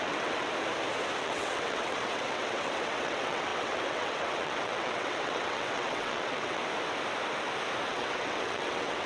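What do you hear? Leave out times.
Ocean surf breaking on a rocky shore: a steady, loud rushing wash of waves.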